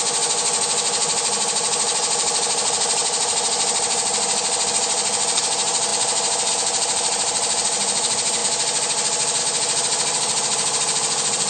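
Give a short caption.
Weeden 902 electrically heated toy steam engine running steadily at speed, with a rapid, even clatter from its cylinder and flywheel.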